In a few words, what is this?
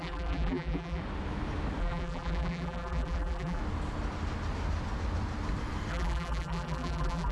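background noise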